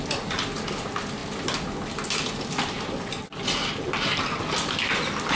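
Several people sucking juice through straws from foil Capri Sun pouches, with scattered small slurps and crinkling of the foil pouches.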